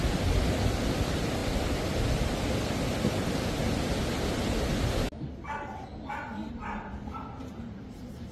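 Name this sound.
flood water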